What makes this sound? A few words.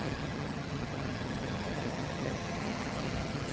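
motorcycle engine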